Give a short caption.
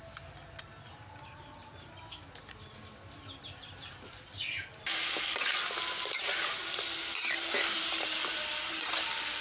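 Pork ribs and pineapple chunks sizzling in a hot wok while a metal utensil stirs and scrapes them, with many sharp clicks against the pan.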